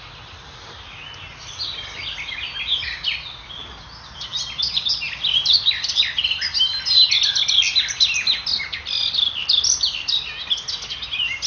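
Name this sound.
songbird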